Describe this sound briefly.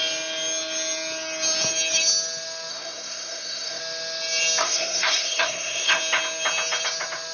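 Table saw running with a steady tone, cutting through a round wood slab in two stretches of rough sawing noise.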